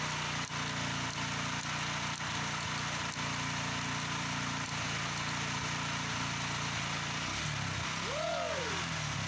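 STX 125 motorcycle engine running steadily while its charging voltage is read after a full-wave conversion of the stator wiring. The engine note changes about seven seconds in.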